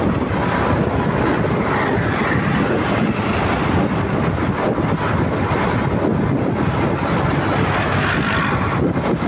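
Steady wind rush on the microphone of a moving motorcycle, with road and engine noise mixed in.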